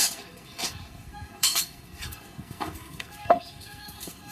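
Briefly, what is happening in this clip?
A metal wok knocking and clanking a few times as it is handled and set on a wood-fired clay stove; the last knock rings briefly.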